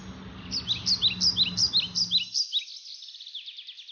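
Birds calling: a quick series of high, thin, downward-slurred chirps at two alternating pitches, loudest in the first half, running on into a faster, fainter trill.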